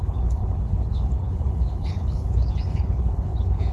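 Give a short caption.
Small birds chirping in many short, scattered calls over a steady low rumble.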